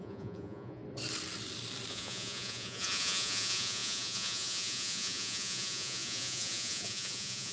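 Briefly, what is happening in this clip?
Beef tenderloin steaks searing in hot oil in a cast iron skillet.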